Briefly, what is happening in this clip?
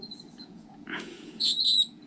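A twisty glass blunt being twisted apart by hand: faint small clicks.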